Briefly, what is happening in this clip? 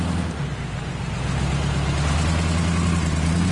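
Off-road tow truck's engine running at low revs under load as it tows a Ford Bronco on its wheel-lift, the revs stepping up and down several times.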